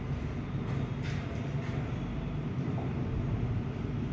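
Steady low hum of room noise, with a faint tap or scratch now and then from a stylus writing on a touchscreen board.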